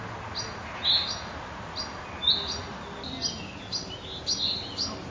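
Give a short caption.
Small birds chirping in trees.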